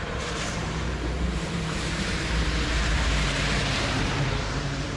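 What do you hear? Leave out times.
A motor vehicle passing close by.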